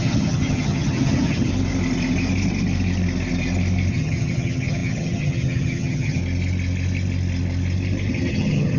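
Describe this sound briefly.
1966 Oldsmobile Cutlass's 330 cubic-inch V8 idling steadily through a 3-inch exhaust with Flowmaster mufflers.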